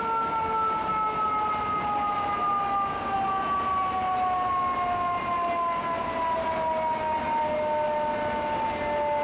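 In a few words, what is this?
fire truck siren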